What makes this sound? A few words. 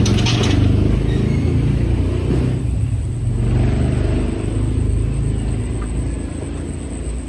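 vehicle engine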